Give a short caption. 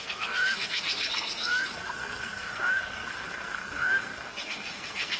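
Amazon rainforest ambience: bursts of rapid pulsing trills come and go.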